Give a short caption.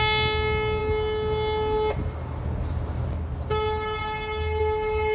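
Water bus horn sounding two long, steady blasts.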